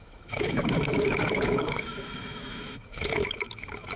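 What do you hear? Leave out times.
Scuba diver breathing through a regulator underwater.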